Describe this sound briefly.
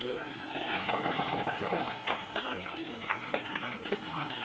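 Drinkwell 360 pet fountain running: streams of water trickling and splashing into the bowl over a faint steady pump hum, with many irregular small splashes and clicks.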